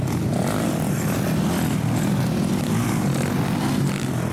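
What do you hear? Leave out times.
Several supermoto motorcycle engines running hard, overlapping, their pitch climbing and dropping again and again as the riders rev and shift.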